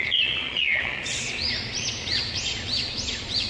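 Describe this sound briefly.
Small songbirds chirping and trilling in repeated bursts of quick high notes, over a faint steady hum.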